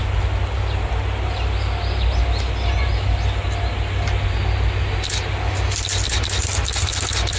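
Distant DE10 diesel-hydraulic locomotive approaching slowly, a low steady rumble. About four and a half seconds in, a run of rapid sharp clicks begins, several a second.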